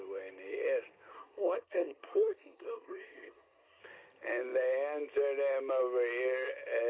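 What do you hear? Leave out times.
Only speech: a voice talking over a narrow, telephone-like line.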